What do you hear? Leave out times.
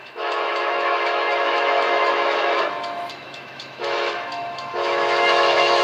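VIA Rail diesel locomotive horn blowing for a level crossing, its chord dropping in pitch as the train passes.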